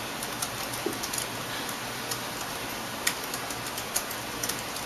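Light, irregular clicks and ticks over a steady background hiss, two of them a little louder, about a second in and just past three seconds.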